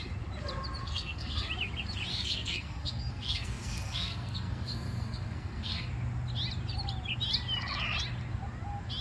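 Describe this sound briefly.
Wild songbirds chirping, many short high chirps coming one after another, over a steady low background rumble.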